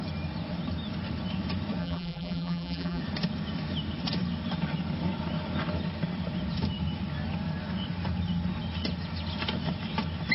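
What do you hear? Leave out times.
Peregrine falcon nest box.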